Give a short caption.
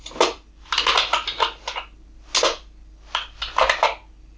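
Typing on a computer keyboard.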